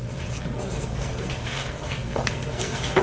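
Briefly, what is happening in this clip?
Marker writing on chart paper, a run of short, soft scratching strokes as words are written out, over a steady low hum.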